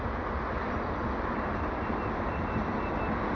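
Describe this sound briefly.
Steady rumble and hiss of traffic on a wet road as a Mercedes-Benz fire tanker approaches, with no siren sounding.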